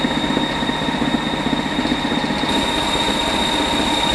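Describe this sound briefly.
Belt-driven electric rice mill grinding soaked rice into a wet slurry.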